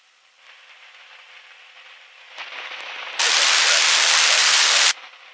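Aircraft radio static heard through the intercom: a faint steady hiss that swells, then a loud, even rush of static switches on suddenly about three seconds in and cuts off abruptly under two seconds later.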